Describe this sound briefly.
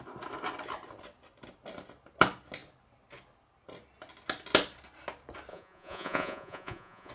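Plastic K'nex rods and connectors clicking and clattering as they are snapped together and handled on a wooden tabletop: irregular sharp clicks with short pauses between them.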